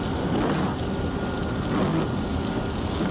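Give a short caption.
Heavy rain hitting a moving car's windshield and body, mixed with steady tyre noise on the wet interstate. A few brief swishes now and then, with the windshield wiper sweeping across the glass.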